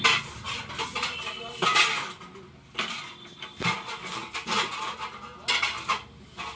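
Handling noises at a workbench: irregular rustles and light clinks as the wires and red plastic terminal cap of an immersion water heater rod are worked by hand and a screwdriver is picked up from among metal tools.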